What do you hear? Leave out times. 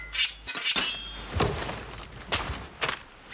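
Film sword-fight sound: katana blades striking and scraping.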